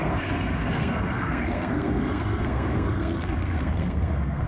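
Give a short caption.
The twin jet engines of an F/A-18 Super Hornet making a pass overhead: a loud, steady jet engine noise that holds without a break.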